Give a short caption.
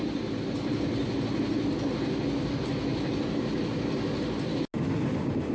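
Moving passenger train heard from inside a sleeper coach: a continuous running rumble of wheels on rail.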